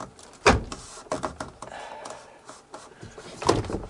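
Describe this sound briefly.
Hands and a flathead screwdriver prying at the clips of a Dometic 310 RV toilet's plastic flush valve: irregular plastic clicks, scrapes and rattles.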